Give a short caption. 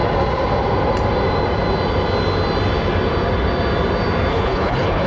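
Jet airliner engines at takeoff power.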